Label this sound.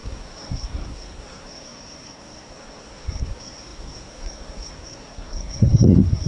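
insect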